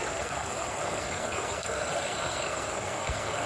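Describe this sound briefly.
Shallow muddy stream flowing steadily with an even rushing sound.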